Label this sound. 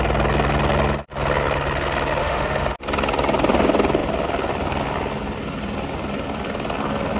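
helicopter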